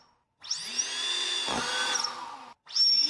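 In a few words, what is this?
ball blaster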